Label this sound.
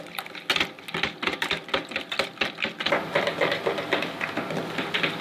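knocking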